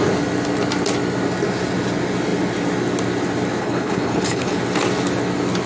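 A few sharp plastic clicks from LEGO bricks and plates being handled, the clearest about half a second in and another about four and a half seconds in, over a steady low hum of room noise.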